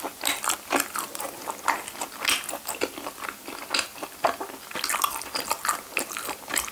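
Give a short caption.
Close-miked chewing and biting of chicken heart skewers: a steady run of small clicks and crunches from the mouth.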